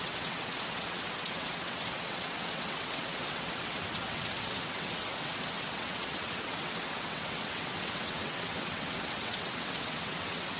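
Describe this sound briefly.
Steady rain falling: an even, unbroken hiss with fine patter of drops, holding at the same level throughout.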